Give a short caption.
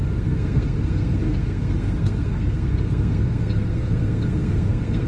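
Semi-truck diesel engine idling, a steady low rumble heard inside the cab.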